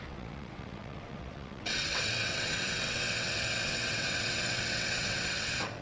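Pneumatic pitch actuator of a grip-and-pitch lifting tool tilting the gripped part down: a loud steady hiss of air that starts abruptly about two seconds in and cuts off just before the end, with a low hum under it.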